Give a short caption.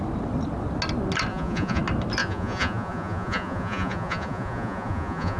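Scattered small metallic clicks and taps as a steel clamp and bolt are fitted around a steel trampoline enclosure pole, about a dozen irregular ticks over steady background noise.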